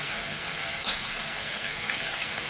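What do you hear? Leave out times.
Samosas deep-frying in hot coconut oil: a steady, high-pitched sizzle.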